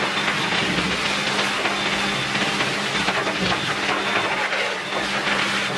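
High-velocity pet dryer blowing air through its hose onto a wet German Shepherd's coat: a loud, steady rush of air over a constant low motor hum.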